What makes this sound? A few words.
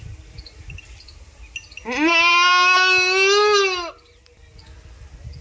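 goat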